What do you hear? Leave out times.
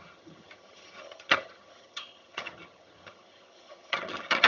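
Scattered knocks and clunks of log-building work, wood and tool striking wood.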